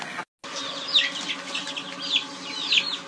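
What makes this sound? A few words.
chicks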